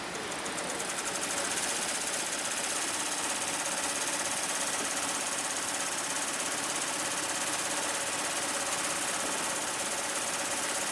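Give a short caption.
HIGHTEX 7201 single-head, 12-needle embroidery machine stitching at speed: a rapid, steady clatter of the needle mechanism.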